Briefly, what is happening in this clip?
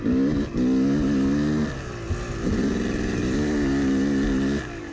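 A 250cc two-stroke Yamaha dirt bike engine revving up and down under load as the rider works the throttle over rough trail, heard from the rider's position on the bike.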